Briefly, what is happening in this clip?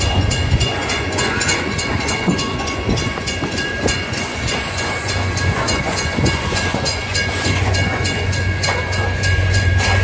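BNSF freight train's cars rolling past: a steady low rumble with rapid, regular clicking of the wheels on the rails and a few faint, steady high tones.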